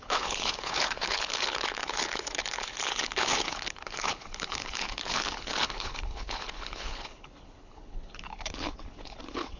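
Dense crunching and crackling close to the microphone for about seven seconds, thinning to a few scattered crunches near the end.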